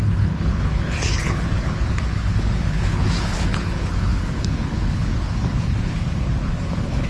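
Steady low rumble of outdoor background noise, like distant traffic or wind on the microphone. There is a brief rustle about a second in and a few light handling clicks as the camera and bags are moved.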